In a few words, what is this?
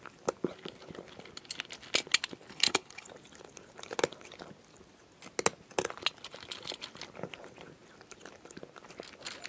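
crunching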